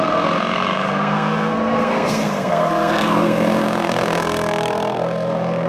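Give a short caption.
Rally cars driven hard on a gravel stage, one after another in short cuts: engines held at high revs.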